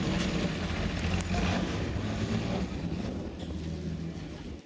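Jaguar D-Type's straight-six engine running steadily as the car drives across wet pavement. Tyre spray hisses along under it. The sound fades a little and then cuts off abruptly near the end.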